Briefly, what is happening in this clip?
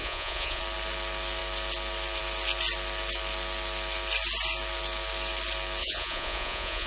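Steady electrical mains hum: a low drone with a stack of steady buzzing tones above it and an even hiss over the top.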